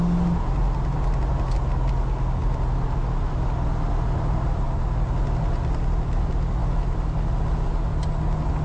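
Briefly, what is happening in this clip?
Holden Commodore driving at a steady cruise.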